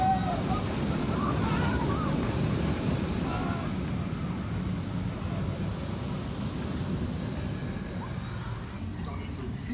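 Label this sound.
roller coaster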